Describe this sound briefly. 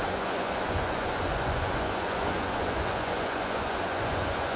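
Shallow stream running over stones, a steady rush of water broken by three brief dips.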